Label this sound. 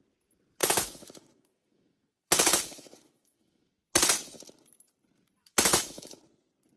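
rifle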